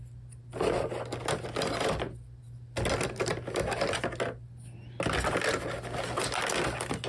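Hard plastic board-game parts clicking and clattering as a black plastic box insert and deck holder are handled, in four bursts of rapid small knocks with short pauses between.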